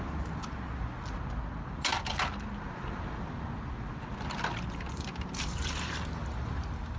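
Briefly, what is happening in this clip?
A child playing with toy cars and a plastic bucket of water: light splashing and sharp little clacks.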